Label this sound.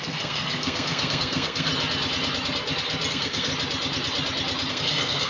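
small engine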